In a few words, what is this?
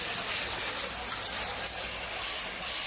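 sewing machine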